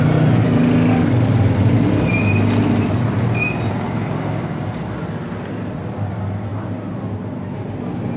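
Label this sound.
sewing machine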